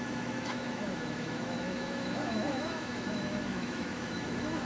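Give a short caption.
Rotary polisher with a wool buffing pad running steadily on solid black car paint, cutting out wash swirls. Its whine wavers up and down in pitch as the pad is pressed and worked across the panel.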